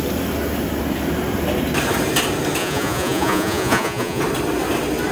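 Steady loud roar of a commercial kitchen's high-flame wok burner, with a few sharp metal clatters from about two seconds in as stir-fried food is tipped into a steel basin.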